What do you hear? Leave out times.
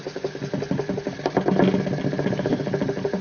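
Hand sanding of a heat-treated steel knife blade with 1500-grit wet-or-dry sandpaper on a wooden block.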